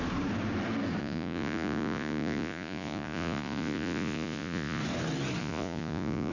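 Motocross bike engines revving on the track, their pitch rising and falling over and over as riders work the throttle, more than one bike at a time.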